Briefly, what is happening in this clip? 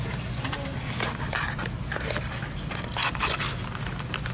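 White paperboard box lid being folded and assembled by hand: scattered scrapes, rustles and light taps as the card flaps are bent, creased and pressed into place against the tabletop, over a steady low hum.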